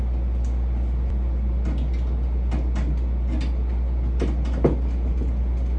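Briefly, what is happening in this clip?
Scattered light clicks and taps from hands working on the enclosure's frame.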